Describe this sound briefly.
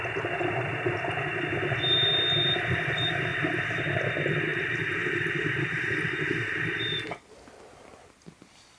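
A long draw through a glass water-pipe attachment on a desktop vaporizer.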